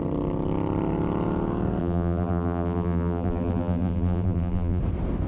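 Yamaha Fazer 1000's inline-four engine under way, its pitch rising steadily as the motorcycle accelerates, then dropping about four seconds in as the rider shifts up, with wind rushing past.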